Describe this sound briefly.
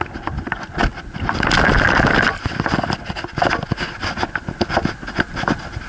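Water splashing and washing along the hull of a moving pedal boat, close to the microphone, with many small irregular clicks and scrapes.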